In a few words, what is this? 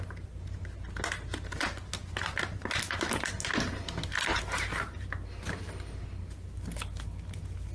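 plastic packaging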